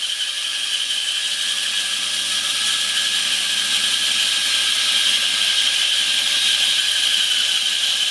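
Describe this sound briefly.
Bandsaw running and cutting through a mahogany block.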